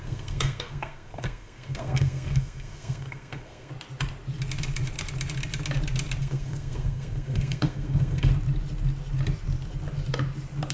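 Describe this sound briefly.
Small metal construction-kit parts clicking and tapping as a toy truck is handled and fitted together.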